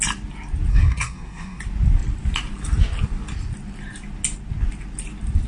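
Close-miked chewing of boiled pork and egg, with wet mouth smacks and irregular sharp clicks.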